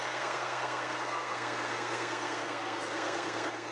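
Kirovets K-700A articulated tractor's 240 hp diesel engine running steadily under load as it drags the tractor-pulling sled.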